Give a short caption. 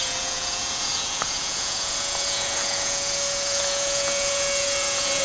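Electric motor and propeller of an E-flite Curtiss N9 radio-controlled model biplane whining steadily in flight, the pitch wavering slightly.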